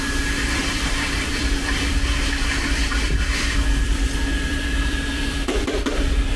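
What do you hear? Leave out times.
Canister shop vacuum running steadily, a motor drone with a high whine.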